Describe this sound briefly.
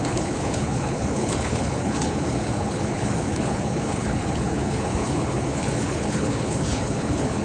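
Steady drone of a merchant ship's machinery and ventilation. Faint rustles come from washing powder being poured from a plastic bag into a washing machine's detergent drawer.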